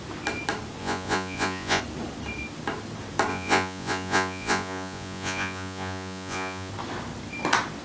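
A series of irregular light clicks and taps from small plastic containers, a cap and a drinking glass being handled. Faint, short, high chirps recur in the background.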